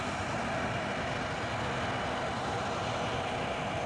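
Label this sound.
jet engine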